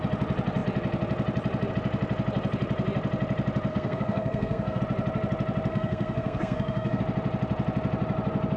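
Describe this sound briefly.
Engine of a small motorized outrigger boat running steadily under way, loud and close.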